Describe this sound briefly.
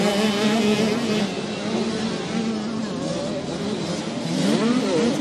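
Several small two-stroke 65 cc motocross bikes racing, their engines revving up and down with overlapping rising and falling pitches.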